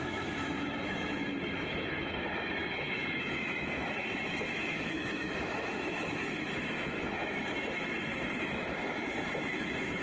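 Passenger coaches of a train hauled by an EMD GT22 diesel locomotive rolling past close by: a steady rumble of steel wheels on rail with many small rail clicks and a high metallic squeal. It fades near the end as the last coach goes by.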